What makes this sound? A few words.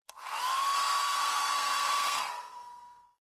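hair dryer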